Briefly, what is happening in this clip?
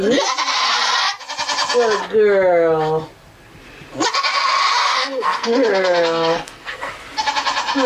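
Nigerian Dwarf doe in hard labour, crying out over and over as she pushes.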